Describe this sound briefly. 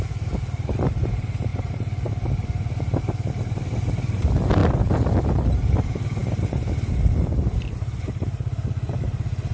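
Motorcycle engine running steadily while riding along a bumpy dirt forest track.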